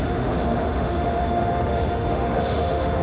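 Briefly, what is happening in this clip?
Electric locomotive running light at speed, heard from inside the cab.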